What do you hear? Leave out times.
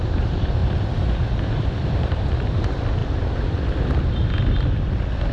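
Steady traffic noise while driving through heavy rain on a wet road: a low wind rumble on the microphone and the hiss of wet tyres.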